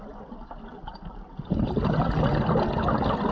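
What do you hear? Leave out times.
Underwater scuba breathing.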